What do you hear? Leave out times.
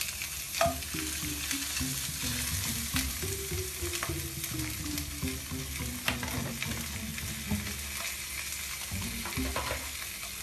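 Fish pieces sizzling as they fry with ginger in a hot steel wok.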